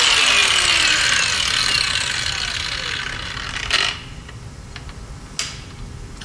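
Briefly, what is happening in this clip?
Ridgid angle grinder with a cutting disc cutting through hydraulic hose held in a vise.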